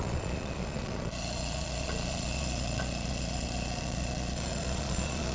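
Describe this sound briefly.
Motor engines running steadily, the sound changing abruptly several times from shot to shot.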